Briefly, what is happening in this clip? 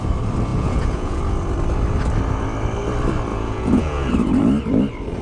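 Yamaha YZ250 two-stroke dirt bike engine being ridden along a trail, its note rising and falling again and again as the throttle is opened and closed, with a steady low rumble of wind and riding noise underneath.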